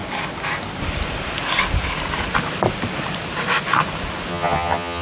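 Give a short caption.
Kitchen knife skinning a catfish fillet on a wooden cutting board: faint scraping of the blade along the skin, with a few short taps and clicks.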